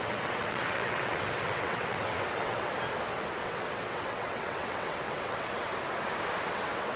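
Steady rushing ambient noise, with a faint high twittering from about one to four seconds in.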